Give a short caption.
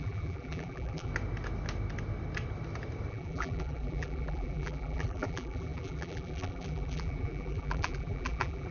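Light, irregular clicks and taps of a small screwdriver and fingertips on a laptop's bottom cover while its screws are worked, over a steady background hum with a faint high whine.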